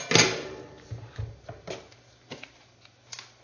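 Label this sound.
spatula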